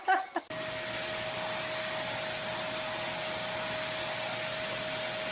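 Upright vacuum cleaner running steadily, with a constant whine over its noise, its hose wand held against a cat's fur. It starts suddenly about half a second in.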